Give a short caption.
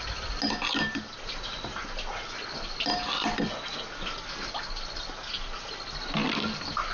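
A metal spoon clinks and scrapes against a ceramic bowl while packing moist minced-meat filling into a green bell pepper.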